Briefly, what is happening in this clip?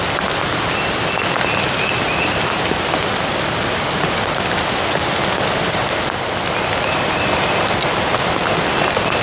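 Steady rain falling.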